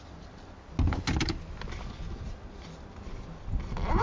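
Handling clatter of a metal detector being put together: several sharp clicks and knocks about a second in, then a louder thump near the end.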